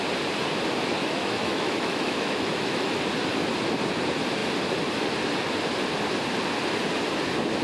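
Iguazu Falls: a loud, steady roar of water pouring down close by.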